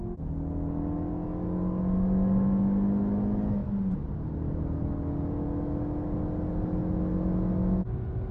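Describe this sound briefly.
Turbocharged four-cylinder engines at full-throttle acceleration, heard from inside the cabin. First the Seat Leon Cupra 280 launches and pulls hard through the gears, its pitch climbing and dropping back at each upshift.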